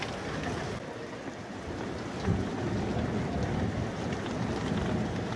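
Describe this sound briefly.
Steady downpour of rain and hail, with scattered sharp taps of drops and stones.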